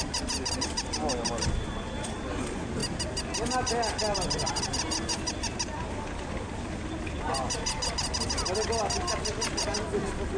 Zakopane, Krupówki, Pieski Szczekające/Barking Puppy Toys
Zakopane, Poland, 20 July 2011, ~14:00